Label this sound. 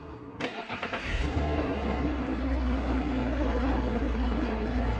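car engine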